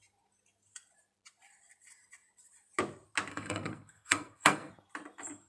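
Plastic clicking and clacking as the lint filter of a Samsung top-load washing machine is unclipped and pulled out of the drum. A few faint clicks come first, then a run of sharp clacks and rattling in the second half.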